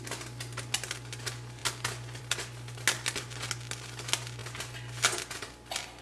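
Bacon strips crackling and popping irregularly in a hot frying pan as they are laid in, over a light sizzle and a steady low hum.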